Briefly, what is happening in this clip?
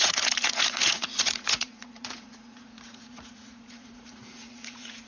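A 1989 Fleer wax pack torn open.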